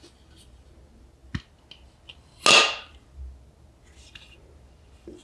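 Maxace Titanis folding knife flipped open: a single sharp metallic snap, with a brief ring, as the blade swings out and locks, about halfway through. A few faint handling clicks come before and after it.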